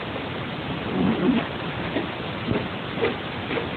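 Tabby cat scooping food out of a small glass dish with its paw. It gives a brief low call about a second in, then there is a sharp click against the glass and a few faint clicks as it eats from its paw.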